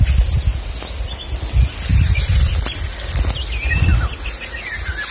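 Songbirds chirping faintly in short, scattered phrases over a low, uneven rumble, which is the loudest thing heard.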